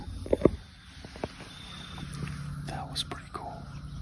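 Hushed whispering between two people, with two or three short sharp knocks of handling noise about half a second in.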